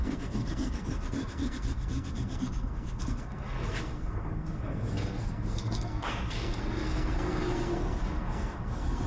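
Pencil scratching and rubbing across transfer tape laid on a car's painted panel as lines are drawn along the body seams, with small ticks and one sharper click about six seconds in.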